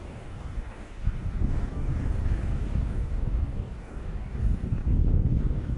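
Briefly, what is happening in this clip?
Wind buffeting the microphone in gusts.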